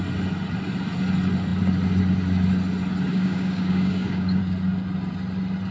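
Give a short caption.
Rice combine harvester running steadily while cutting and threshing lodged rice.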